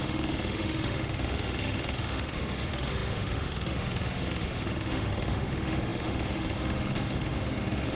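Motorized outrigger boat (banca) engine running steadily and loud, heard up close from aboard the boat.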